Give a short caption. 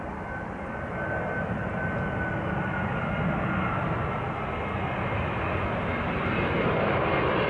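Airbus A320-family jet airliner passing low overhead on final approach with its gear down.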